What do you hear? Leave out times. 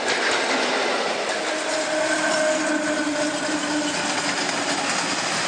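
PKP EN57 electric multiple units passing close by at speed, wheels knocking over the rail joints.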